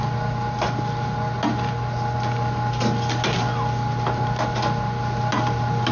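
Airport security checkpoint ambience: a steady machine hum from the X-ray baggage scanner area, with about eight sharp clicks and knocks at irregular intervals as trays and bags are handled.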